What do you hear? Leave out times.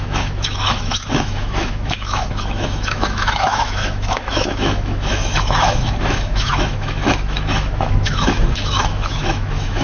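Close-up biting, crunching and chewing of frost-covered, pepper-shaped food, a continual run of crisp irregular crunches, over a steady low hum.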